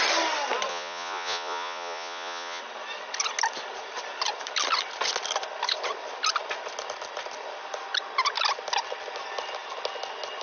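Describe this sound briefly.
Scattered metal clicks, taps and short squeaks from hand tools and steel plates, washers and nuts being handled and adjusted on a threaded-rod press set up to push a rubber differential mount into its housing.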